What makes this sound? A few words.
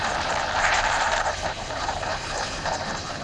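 motorcycle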